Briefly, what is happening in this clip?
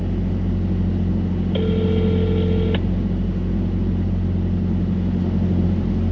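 Telephone ringback tone from a smartphone on speaker.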